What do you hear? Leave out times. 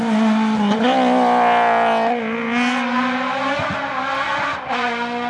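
Rally car engines at full throttle on a special stage, one car after another. The revs climb and drop back with each gear change and lift-off, and the sound is loudest as each car passes close.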